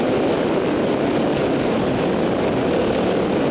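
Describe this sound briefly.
Enduro motorcycle engine running under way on a dirt track, heard close from the bike itself.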